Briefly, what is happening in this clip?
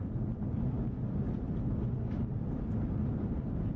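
Steady low rumble of a jet airliner's cabin in flight: engine and airflow noise, even and unchanging throughout.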